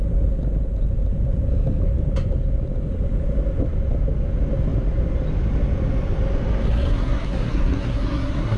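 Steady wind rumble on the microphone of a moving bicycle, with road and tyre noise and a thin steady hum underneath.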